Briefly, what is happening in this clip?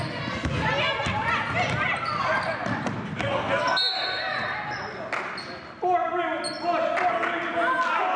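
A basketball being dribbled on a hardwood gym floor, with voices calling out and echoing in the large gym.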